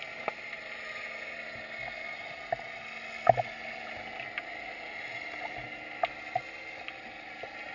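Underwater ambience: a steady hiss broken by scattered sharp clicks, the loudest a double click about three and a half seconds in.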